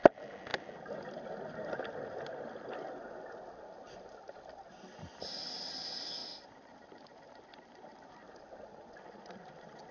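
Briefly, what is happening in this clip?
Scuba regulator breathing underwater.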